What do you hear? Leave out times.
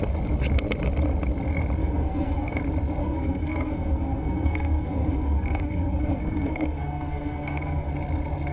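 A mountain bike rolling along a road, with steady wind and tyre rumble.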